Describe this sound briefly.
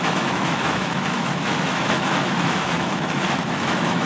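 Heavy rain pelting a car's roof and windshield, heard from inside the moving car, a steady unbroken rush with tyre noise from the wet road beneath it.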